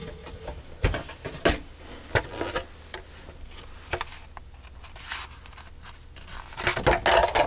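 A plastic paper trimmer being handled and set down on a cutting mat: scattered light knocks and clatter, then a cluster of louder knocks near the end as it is put in place.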